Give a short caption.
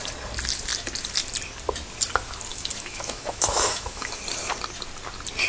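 Close-miked chewing and biting of food, with many irregular short wet clicks and occasional crunches.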